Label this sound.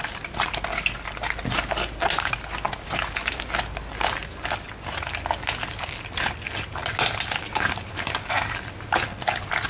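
slime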